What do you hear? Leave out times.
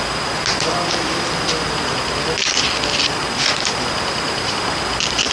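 Jewelry pliers clicking and tapping against a small pendant piece worked by hand.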